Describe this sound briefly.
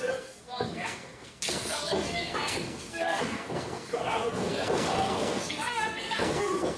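Wrestlers' bodies and strikes hitting the ring mat and each other, giving repeated heavy thuds and slams, mixed with shouting voices in a large room.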